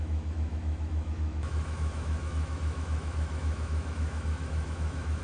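Eppendorf Centrifuge 5810 R refrigerated benchtop centrifuge running while spinning down cells: a loud, low pulsing hum, with a higher hiss joining about one and a half seconds in.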